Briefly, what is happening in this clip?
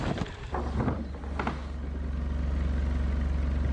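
Wind rushing over an action camera's microphone as a mountain bike rolls fast down a wooden roll-in ramp and across dirt, with a steady low rumble and a few knocks from the bike and tyres.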